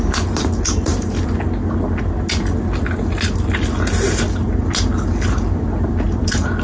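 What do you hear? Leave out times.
Close-up eating sounds: a mouthful of chicken and biryani rice being chewed, with many short sharp wet clicks and smacks of the mouth.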